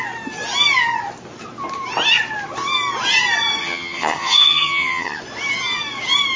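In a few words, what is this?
kitten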